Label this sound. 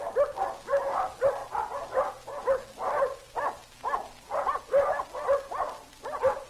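dog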